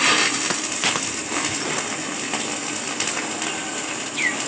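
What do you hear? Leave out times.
Stick welding on galvanized steel purlins: an irregular arc crackle.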